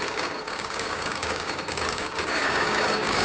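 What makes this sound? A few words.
splitting machine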